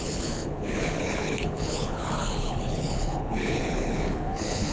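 A man breathing heavily, several hissing breaths about one a second, from the burn of a Carolina Reaper chili pepper in his mouth and throat.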